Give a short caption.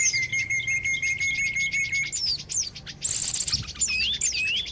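Bird-lure recording of many small birds chirping, trilling and calling over one another, a busy chorus of high, quick notes and rapid trills.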